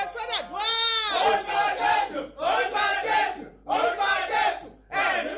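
A woman shouting fervent prayer in loud phrases with short breaks, rising to a long high cry about half a second in.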